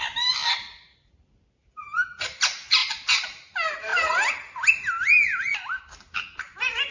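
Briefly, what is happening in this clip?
Indian ringneck parakeet chattering in high, speech-like squeaky phrases with laugh-like calls, in several runs broken by short pauses.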